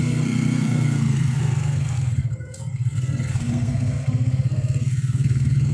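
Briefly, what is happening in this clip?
Motor vehicle engine running steadily with road and wind noise, heard from aboard the moving vehicle.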